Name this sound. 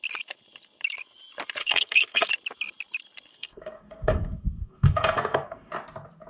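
plastic housing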